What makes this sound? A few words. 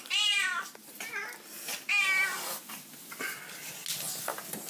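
cat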